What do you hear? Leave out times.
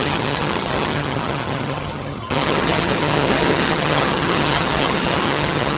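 Sea waves breaking and washing over rocks, with wind buffeting the microphone.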